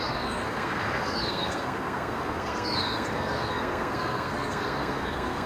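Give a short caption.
Birds chirping over a steady background rush.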